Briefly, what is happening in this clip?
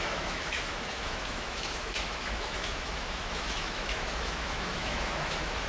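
Steady rain falling on a puddle of standing water and leafy garden plants: an even patter with scattered sharper drop hits.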